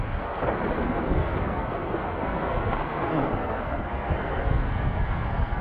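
Rushing river water around a kayak's bow as it runs a small Rio Grande rapid, with wind buffeting the microphone. A single sharp knock near the end.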